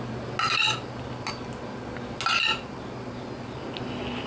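A metal spoon clinking against a bowl twice, each a short ringing clink, the first about half a second in and the second about two and a half seconds in, as soy sauce is spooned out.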